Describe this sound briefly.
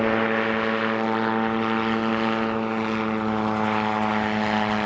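Yamaha Genesis RX1 four-cylinder engine, converted from a snowmobile, driving the pusher propeller of a gyroplane in flight.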